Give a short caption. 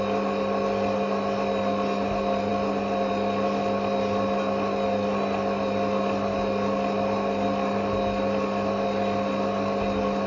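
Stand mixer motor running steadily at slow speed, its dough hook kneading flour and liquid into bread dough: a steady motor hum with a slightly wavering whine above it.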